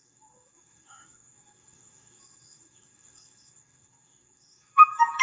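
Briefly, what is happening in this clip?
A faint, steady, high-pitched cricket trill.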